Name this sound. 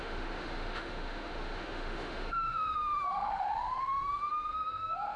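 siren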